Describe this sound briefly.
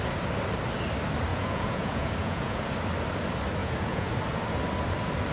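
Steady rushing water, an even unbroken hiss like a nearby stream or cascade, with no change in level.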